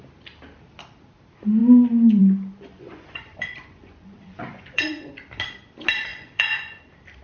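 Metal spoon and fork clinking and scraping on ceramic plates: a series of sharp clicks, several of them ringing. A short hummed voice sound, falling slightly in pitch, comes about one and a half seconds in.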